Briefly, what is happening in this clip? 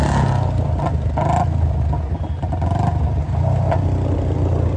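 Royal Enfield Bullet motorcycle's single-cylinder engine running steadily while riding.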